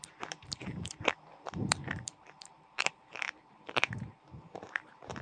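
Close-miked biting and chewing of a brittle white chalk-like stick: a string of sharp, irregular crunches with softer grinding between them.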